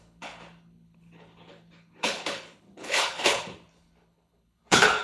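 Nerf blaster being handled and worked: a series of short plastic clacks and rasps, with a cluster a couple of seconds in and the loudest clack near the end.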